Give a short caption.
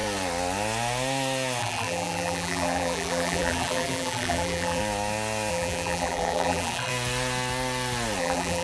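Chainsaw cutting through a coconut palm trunk.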